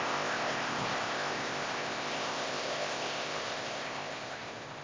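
Ocean surf breaking and washing up the beach, a steady rushing hiss that fades out near the end.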